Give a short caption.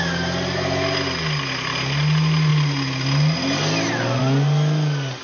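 Warn 8274 winch hauling in its line under heavy load as it pulls a Jeep Wrangler up a muddy slope, its motor and gear whine rising and falling in pitch as the load changes.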